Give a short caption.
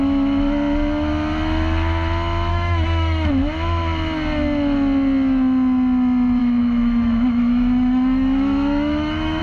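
Supersport racing motorcycle engine at high revs, heard onboard with wind rush. The engine note sags and climbs through the corners.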